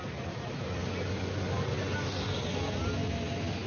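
Street traffic with the low, steady hum of engines, swelling in the middle, and market voices in the background.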